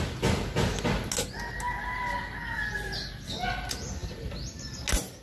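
Metal clicks and light clatter as a new gear shift spindle is worked back into a Honda XRM's engine case, ending in a sharp metallic click near the end. A faint drawn-out call sounds in the background about one and a half seconds in.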